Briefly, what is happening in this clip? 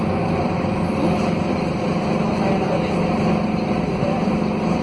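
Five-cylinder Scania DC09 Euro 6 diesel engine of a Scania K280UB city bus pulling steadily under load on a hill climb, heard from inside the passenger cabin along with road noise.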